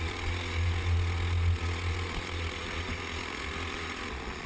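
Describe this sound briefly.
Racing kart engine running hard through a lap, its pitch rising and falling as the driver accelerates and slows for corners, with heavy wind buffeting on the onboard microphone.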